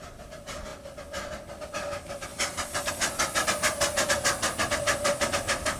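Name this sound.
steam locomotive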